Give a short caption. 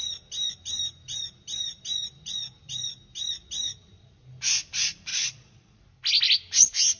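Orange-bellied leafbird (cucak cungkok) singing in harsh, dense bursts of rapid high chattering notes with short pauses between them.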